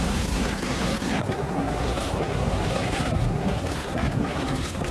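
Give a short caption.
Water sloshing and splashing in a metal basin as raw prawns are washed by hand, with irregular small splashes and clinks.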